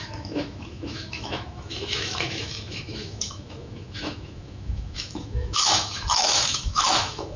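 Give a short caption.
Eating a rice meal by hand: soft squishing and ticking of fingers mixing rice on the plate.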